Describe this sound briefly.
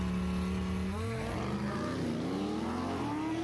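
A Ram TRX pickup's supercharged V8 and a Lamborghini Huracán Evo launching side by side off a drag-strip start line. The engines hold a steady note at the line.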